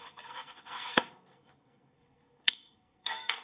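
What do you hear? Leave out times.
Mountain bike parts being handled during assembly: scattered sharp clicks, knocks and scrapes, with an occasional metallic clink that rings briefly.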